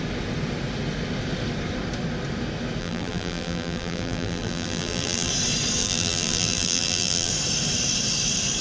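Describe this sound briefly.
Takeuchi TB1140 excavator's diesel engine running steadily under work, with a low engine hum.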